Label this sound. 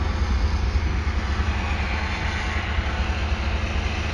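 background noise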